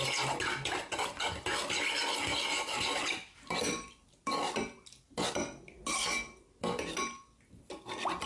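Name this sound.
spoon stirring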